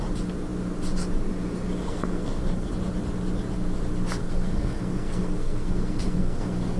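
A TWSBI Diamond 580 AL fountain pen with a medium nib writing on notebook paper, the nib scratching softly along the strokes, with a few short clicks, over a steady low hum.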